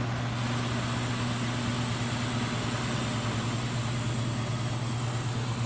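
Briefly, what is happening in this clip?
Miele Touchtronic W3033 front-loading washing machine running a wash, its drum turning with water sloshing in a regular swishing pulse over a steady motor hum.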